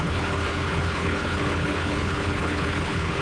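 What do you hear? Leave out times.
RA2 diesel railbus heard from inside the passenger saloon while running at speed: a steady diesel drone with a strong low hum and a few held tones, over the even running noise of the train.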